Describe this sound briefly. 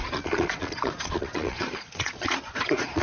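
Australian cattle dog panting with its tongue out.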